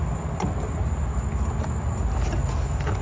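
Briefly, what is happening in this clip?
Hands working at the back of a car headlight, trying to twist the bulb out.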